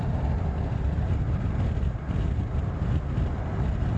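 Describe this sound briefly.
Steady road noise heard inside a moving car: a continuous low rumble of tyres and engine that stays even throughout.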